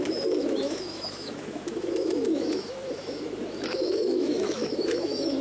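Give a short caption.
Domestic pigeons cooing over and over in a low, pulsing chorus, with a thin high chirping above it for much of the time.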